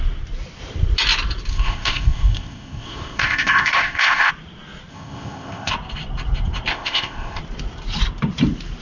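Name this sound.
power tool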